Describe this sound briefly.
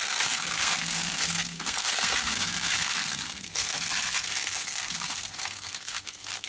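Aluminium foil crinkling as hands fold and crimp its edges shut around a packet.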